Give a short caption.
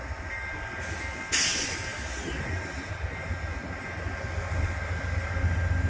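Two Amtrak GE P42 diesel locomotives running as the train passes.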